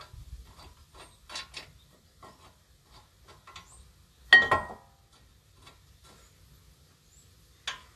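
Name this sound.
caliper bracket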